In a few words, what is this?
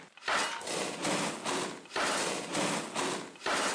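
shovel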